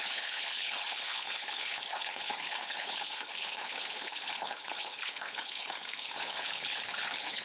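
A whole chicken, brushed with butter and spice paste, frying in hot oil in a stainless steel pot: a dense, steady sizzle full of small pops, starting as the bird goes into the oil.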